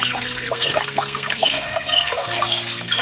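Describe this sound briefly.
Poultry calling.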